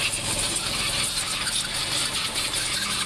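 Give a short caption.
Compressed-air blow gun hissing and spluttering as it blows out a small scooter's cylinder head.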